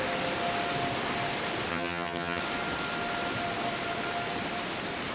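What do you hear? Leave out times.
Steady rush of a small waterfall and rocky stream, with a few faint held tones over it.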